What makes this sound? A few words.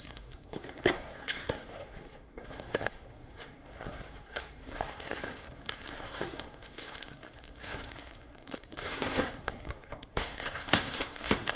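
plastic packaging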